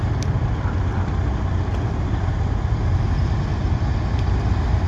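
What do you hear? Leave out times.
Ambulance engine running as the ambulance pulls out and drives past, heard as a steady low vehicle rumble.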